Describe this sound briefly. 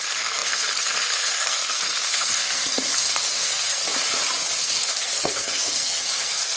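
Raw chicken pieces sizzling steadily in hot oil with fried onions and garlic-ginger paste in a metal pot as they are browned, stirred with a spoon. There are a few light knocks of the spoon against the pot.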